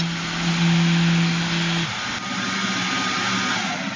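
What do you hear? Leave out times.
DeWalt random orbit sander sanding a small metal plate pressed against its pad.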